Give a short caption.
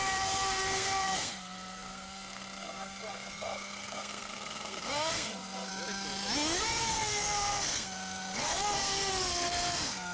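Glow-fuelled nitro engine of an RC buggy idling between throttle blips.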